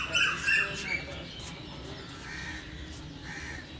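Birds calling: a quick run of short, high calls in the first second, then a few fainter calls.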